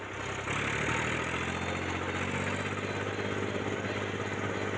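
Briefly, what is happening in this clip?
Ursus 3512 tractor's three-cylinder diesel engine running under way on the road, heard from the driver's seat.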